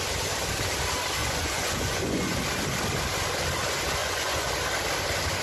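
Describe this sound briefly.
Fountain jets splashing into an ornamental pond.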